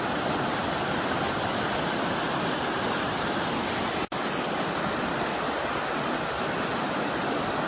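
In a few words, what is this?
rapids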